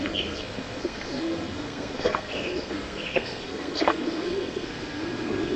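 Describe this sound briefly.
Two Staffordshire bull terriers growling softly as they play tug-of-war with a toy.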